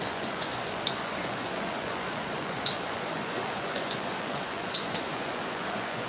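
Small scissors snipping through the lace of a lace-front wig at the hairline: a few short, sharp snips, the loudest about two and a half seconds in and a quick pair about four and a half seconds in, with faint ticks between.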